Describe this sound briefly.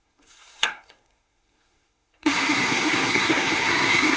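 A few faint clicks and a tap.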